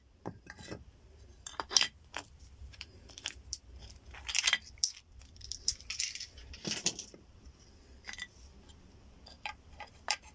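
Hard bone pieces, a bone blade and a bone handle, clicking, knocking and scraping against each other as the blade is fitted into the handle: an irregular string of sharp clicks with a few longer scrapes, loudest about one and a half seconds in.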